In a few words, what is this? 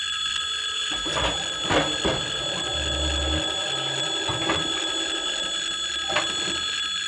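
crossing bell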